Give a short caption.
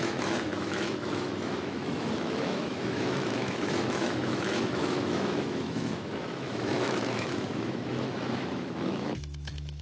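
A pack of chopper motorcycles riding by, their engines running loud and continuous.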